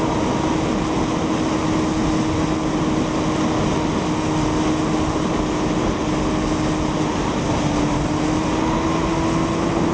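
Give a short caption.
A boat's outboard motor running steadily at speed, over the rush of water and wind as the hull moves across the lake.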